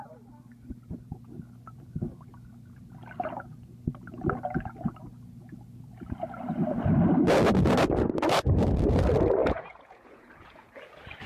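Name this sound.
water splash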